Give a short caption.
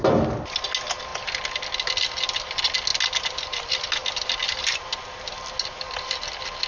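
Electrical cable being pulled by hand through a hole into the engine bay: rapid, irregular scratchy rustling and ticking as the cable slides and rubs. Before that there is one sharp knock.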